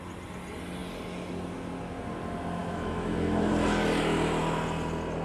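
A motor vehicle passing close by: its engine and tyre noise swell to a peak about three and a half seconds in, then fade.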